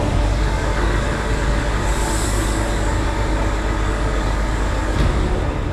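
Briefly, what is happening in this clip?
Steady low drone of a crane lorry's diesel engine running to drive the hydraulics of its lorry-mounted crane while the crane holds a locomotive in the air.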